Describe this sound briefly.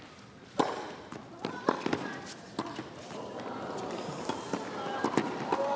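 Tennis ball struck back and forth with racquets in a rally.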